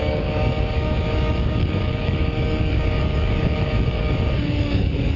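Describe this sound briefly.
Onboard sound of a 1965 Brabham BT15's 1-litre Formula 3 engine at racing revs, a high, buzzing note over the rush of wind in the open cockpit.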